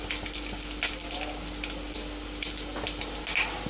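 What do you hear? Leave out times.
Cashews, a cinnamon stick and a bay leaf sizzling in hot oil in a steel kadai, with scattered sharp crackles and pops throughout.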